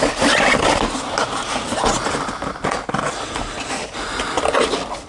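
Cardboard box and packaging being handled and rummaged through: rustling with scattered sharp clicks and taps.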